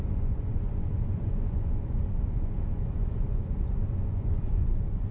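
Inside the cab of a Scania S500 truck cruising at motorway speed: a steady, low engine drone mixed with road and tyre noise.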